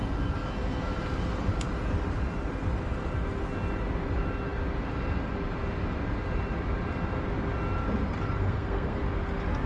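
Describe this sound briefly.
Steady traffic and engine rumble.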